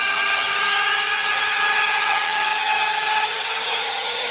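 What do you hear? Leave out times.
Makita trim router running while its bit cuts along the edge of a particleboard panel.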